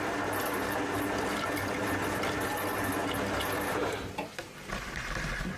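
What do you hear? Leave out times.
Zanussi ZWF 1621 W front-loading washing machine turning its drum during a rinse: the motor runs with water and wet laundry sloshing.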